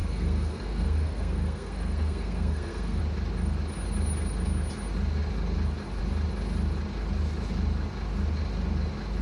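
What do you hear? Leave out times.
Scania K250UB city bus heard from inside the passenger cabin while under way.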